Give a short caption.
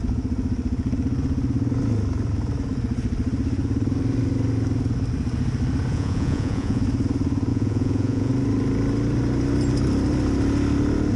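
Single-cylinder dual-sport motorcycle running at speed on a gravel road, heard from on board, its engine note climbing and dropping several times with throttle and gear changes, over a steady rush of wind and tyre noise.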